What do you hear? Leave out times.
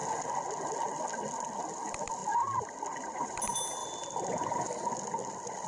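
Underwater ambience: a steady, dense crackling with hiss.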